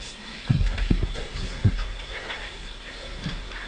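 A few low, dull thuds about a second in, with faint voices from the class answering a question.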